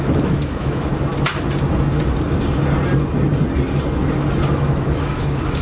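Ride noise inside a moving passenger rail car: a steady rumble of wheels on track with a low hum, and scattered sharp clicks and rattles, the sharpest about one and a half seconds in.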